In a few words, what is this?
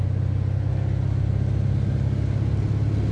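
airplane engine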